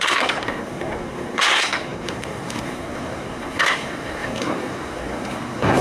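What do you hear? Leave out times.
Folding camp furniture being set up by hand: light clicks and clatter of metal frame poles and a wooden slat roll-table top.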